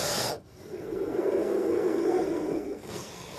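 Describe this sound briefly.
Cobra hissing in three long hisses.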